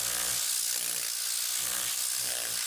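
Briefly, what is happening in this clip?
Tornador blow-out tool blasting compressed air into a foam polishing pad held still on the polisher: a loud, steady hiss with a low buzz from its whipping filament.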